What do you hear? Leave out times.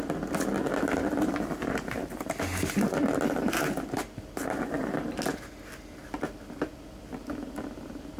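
Plastic ball rolling around the circular plastic track of a Turbo ball cat scratcher as a cat bats it, with sharp clicks where the ball is struck.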